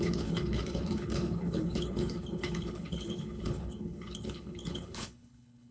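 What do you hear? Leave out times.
Homemade, rickety paint-pouring spinner turning with a wet canvas on it, rattling and clattering steadily.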